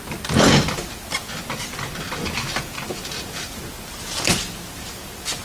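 Small handling noises: a brief rustle about half a second in, then scattered light clicks and taps, with one sharper click near the end.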